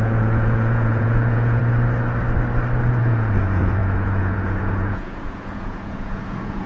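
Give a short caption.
Audi RS 4 Avant's V6 biturbo engine running as the car drives, holding steady notes that jump to new pitches several times.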